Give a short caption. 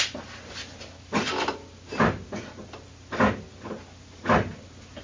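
A car's hand brake lever being pulled up and let down several times, a dozen or so short ratcheting clatters spaced out, to work the rear drum brakes' self-adjusters and seat the freshly adjusted shoes.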